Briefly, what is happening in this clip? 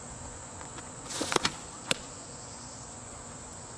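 A softball pitching session.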